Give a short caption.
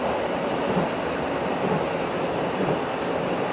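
Cabin running sound of a JR Central KiHa 85-series diesel railcar at speed.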